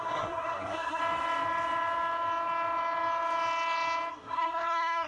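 Electric locomotive's horn sounding one long steady blast, then a short second blast after a brief break, over the low rumble of the approaching train.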